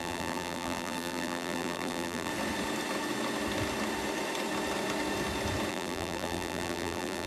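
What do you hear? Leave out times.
Ninja Creami ice cream maker running its mix-in cycle, its motor and spinning paddle whirring steadily with a hum of several fixed pitches as it churns toppings into frozen sorbet.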